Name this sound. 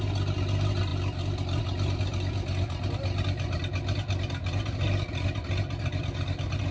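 boat engine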